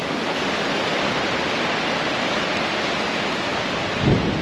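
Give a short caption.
Wind outdoors: a steady rushing hiss.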